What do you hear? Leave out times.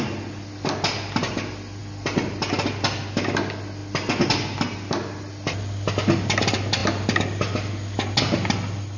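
Automated parts-feeding machine running: a vibratory bowl feeder's steady low hum under continuous rattling of small metal parts, with pneumatic handling units clacking in a quick repeating cycle.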